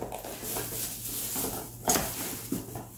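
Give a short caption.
Light rustling and small knocks of packaged shopping items being picked up and handled, over a faint steady low hum.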